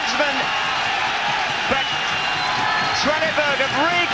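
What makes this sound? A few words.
crowd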